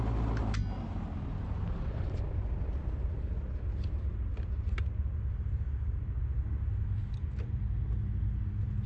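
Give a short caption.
Outdoor air-conditioner condensing unit running with a steady electrical motor hum, on a unit whose compressor is not running because of a failed run capacitor.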